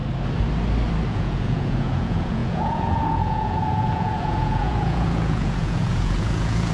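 Motorcycle engine running steadily under way, with road and wind noise. About two and a half seconds in, a steady high tone joins it for about two seconds.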